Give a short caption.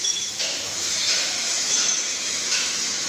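Irregular hammer blows ringing out in a workshop, over a steady high hiss.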